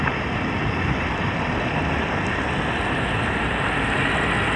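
Small electric motor and gears of a toy RC truck whining faintly and steadily as its spinning wheels churn through pond water.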